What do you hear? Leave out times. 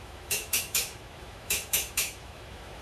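Blacksmith's hand hammer striking hot steel in a spring fuller on an anvil, in quick runs of three to five blows with short pauses, each blow ringing.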